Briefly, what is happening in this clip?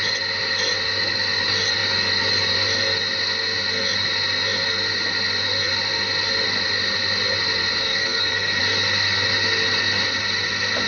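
Surface grinder's abrasive wheel grinding steel on a magnetic chuck.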